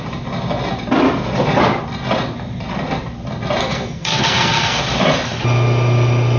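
Hand-cranked metal grain mill grinding nixtamalized corn into masa flour: gritty crunching and rasping in uneven strokes. Near the end, a steady low hum starts and carries on.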